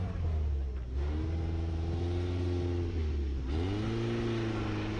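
Maruti Gypsy's petrol engine revving under load as the four-wheel drive climbs a steep sandy bank. The engine note falls off about a second in, holds, then dips and climbs again near the end.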